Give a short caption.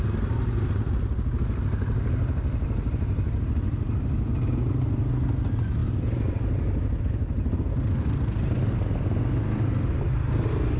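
ATV engine running under way on an off-road trail, a steady low rumble with the revs rising and falling several times.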